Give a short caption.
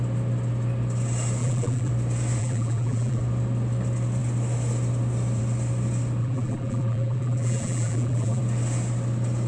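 ASRw-01 hot-air sample coffee roaster running with its fan on the third speed and its roasting cage turning: a steady motor hum under a thin constant tone.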